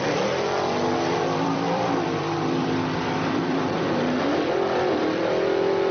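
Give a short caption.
Drag-racing car engine running loud, its pitch rising and falling as it revs.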